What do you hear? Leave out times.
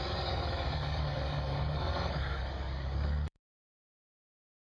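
Diesel pickup truck engine, a Ford Super Duty, running hard at full throttle while pulling a weight-transfer sled. The sound is loud and steady.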